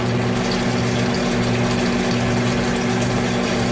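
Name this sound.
machine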